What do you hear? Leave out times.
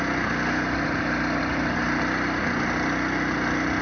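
2000 John Deere 724D two-stage snowblower's engine running steadily.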